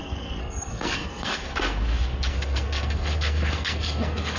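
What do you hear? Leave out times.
Scattered sharp knocks of tennis balls bouncing and being struck on a hard court.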